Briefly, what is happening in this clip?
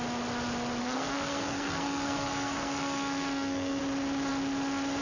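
Electric motor and propeller of a Parkzone F4U Corsair model plane whining steadily in flight, heard close-up from a camera on the plane, with a rush of airflow noise.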